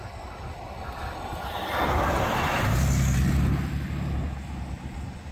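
Road and wind noise from a moving car, swelling about one and a half seconds in into a loud low rumble that peaks over the next two seconds as an oncoming pickup truck passes close by, then easing back.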